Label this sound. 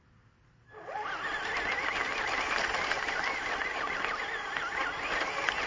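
RC truck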